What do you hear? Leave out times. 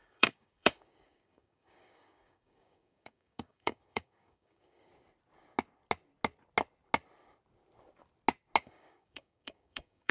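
Hammer driving nails into a wooden fence post: about forty sharp strikes in quick runs of blows with short pauses between them, tacking a brace piece in place so it can't spring back.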